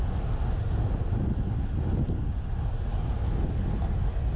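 Steady rush of wind and road noise from a car moving at about 55 km/h.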